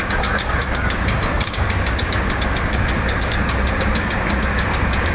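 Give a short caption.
Diesel locomotive engine running with a steady low rumble, mixed with the continuous rolling noise of a passenger train passing on the next track.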